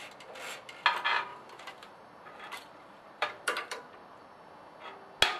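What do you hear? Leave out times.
Scattered light metallic clicks and small clatters as a throttle cable wire and the carburetor linkage of a small garden tractor engine are handled and worked into place.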